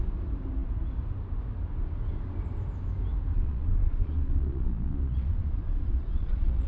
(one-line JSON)
{"title": "Frillendorf, Essen, Deutschland - essen, am schacht hubert, traffic drillground", "date": "2014-04-18 12:30:00", "description": "An einem Verkehrsübungsplatz. Die Klänge von startenden Fahrzeugen, das Öffnen und Schliessen von Türen, Vorbeifahrt langsamer PKW's an einem windigen, milden Frühjahrstag.\nProjekt - Stadtklang//: Hörorte - topographic field recordings and social ambiences", "latitude": "51.46", "longitude": "7.05", "altitude": "101", "timezone": "Europe/Berlin"}